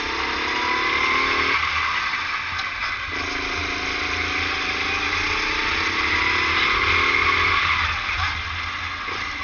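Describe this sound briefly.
Rental go-kart engine heard onboard from the driver's helmet camera, rising in pitch as it accelerates along each straight and falling away when the driver lifts off for the corners, over and over.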